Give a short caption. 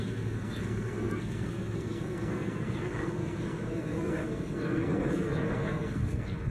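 Steady rushing outdoor noise with a low rumble, broken by a few short voice sounds.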